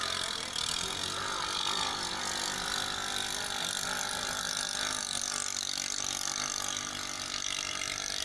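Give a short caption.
Engines of racing drag boats droning steadily from across the water, over a constant outdoor hiss.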